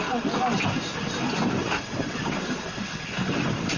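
Steady low rumble of the fishing boat's outboard motors running at idle, with short bits of voice in the first second and a sharp click just before the end.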